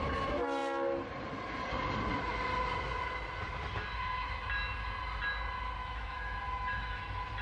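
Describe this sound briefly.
Diesel locomotive approaching with a steady low engine rumble.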